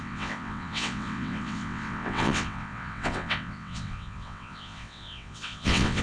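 Old wooden screened window frame handled by hand: a few light knocks, then a loud thump about five and a half seconds in as it is pushed.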